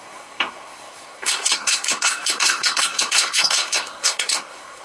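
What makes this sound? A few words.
shop press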